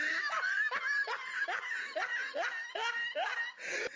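A person laughing hard in a long run of short, repeated 'ha' pulses, about three a second.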